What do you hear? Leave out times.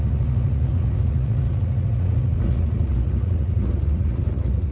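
Old Chevy C10 pickup truck's engine and road noise heard from inside the cab while driving, a steady deep drone that changes abruptly a few times.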